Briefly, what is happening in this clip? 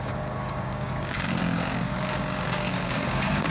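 Grillo Climber 10.27 AWD ride-on brush mower running steadily under load as its deck cuts through dense woody brush, the blades cracking and snapping stems.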